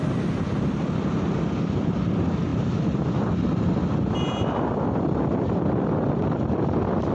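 Motorcycle riding along a paved road, heard from the bike, with wind rushing over the microphone in a steady roar. A brief high beep comes about four seconds in.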